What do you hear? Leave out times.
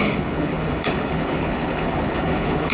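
Hammer tapping a new oil seal down into a hydraulic pump's seal housing, metal on metal.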